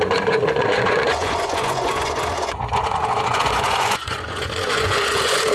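Toy garbage trucks running on a wooden board: a loud, steady mechanical whirring and rattling of small motors and plastic wheels, changing abruptly twice as one toy gives way to the next, and cutting off suddenly at the end.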